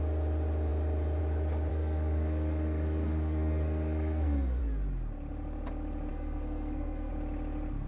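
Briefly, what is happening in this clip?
John Deere 1025R compact tractor's three-cylinder diesel engine running steadily at high throttle.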